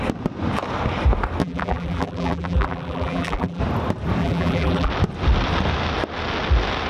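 Aerial fireworks shells bursting in quick succession: a dozen or more sharp cracks, with a deep boom about every second and a half, over a constant hiss.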